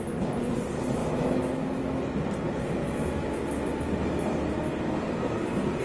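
Cabin sound of a JNR 213 series electric multiple unit's motor car under way: a steady rumble of wheels on rail, with the traction motors' faint hum slowly rising in pitch as the train gathers speed.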